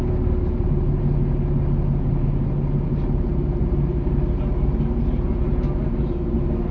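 Volvo B7TL double-decker bus's six-cylinder diesel engine running, heard from inside the passenger saloon as a steady drone with a constant low pitch.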